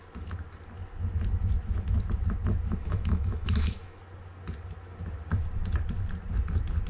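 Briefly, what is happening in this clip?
Small screwdriver working the drag-plate screws of a Penn Clash 8000 spinning reel: a run of light, irregular metal clicks and taps over low handling bumps.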